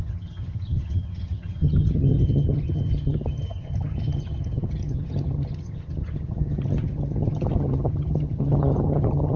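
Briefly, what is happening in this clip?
A horse's hoofbeats on a sand arena at walk and trot.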